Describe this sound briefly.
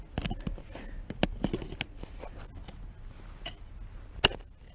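Ice axe and crampons working on snow-plastered ice: scattered crunches, scrapes and clicks.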